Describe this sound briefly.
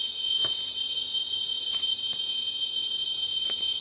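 A chorus of cicadas singing: one steady, unbroken, high-pitched drone.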